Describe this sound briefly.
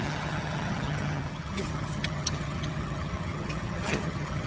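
Steady low rumble of a motor vehicle engine running, with a few light clicks of hands handling parts in the engine bay.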